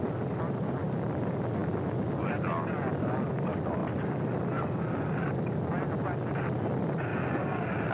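Saturn V first stage's five F-1 rocket engines igniting and building to full thrust before liftoff: a steady, deep rumble at an even level, with faint radio voice callouts over it now and then.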